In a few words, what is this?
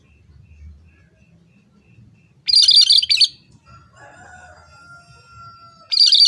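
songbird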